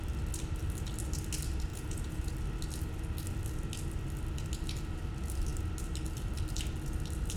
Soundscapes > Urban
Roof Dripping in a City Alley
Recording of roofs dripping in a city alley with machine background. Equipment: Pair Clippy Omni Mics Zoom F3 Recorder
Roof, Dripping, Rain, sounddesign, City, Gutter, Urban, FieldRecording, Ambient, Water, Soundscape, Environment, Alley